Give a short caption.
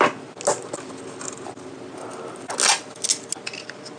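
Plastic and metal parts of an exhaust fan clicking, knocking and scraping as it is taken apart by hand.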